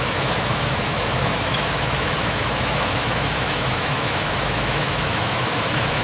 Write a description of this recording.
Regen und Hagel.Rain and Hail.